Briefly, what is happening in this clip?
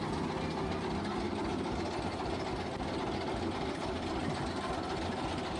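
The engine of a sugarcane juice cart running steadily with an even, rapid low beat, powering the cane-crushing rollers.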